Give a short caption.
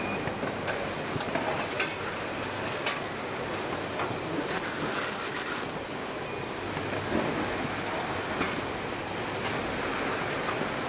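Packaging-line machinery running steadily: conveyors, robot cells and a carton-taping machine make a continuous clattering factory noise, with scattered sharp clicks and knocks.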